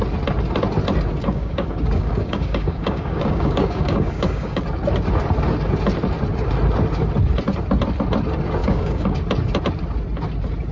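Wind on the microphone and water rushing along a sailboat's hull under way: a steady rushing noise full of small crackles and splashes.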